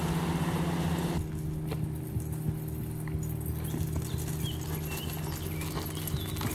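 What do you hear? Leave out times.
Hoofbeats of a Missouri Fox Trotter mare gaiting across grass under a rider, a loose string of dull thuds.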